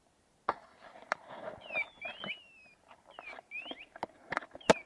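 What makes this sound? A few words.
rustling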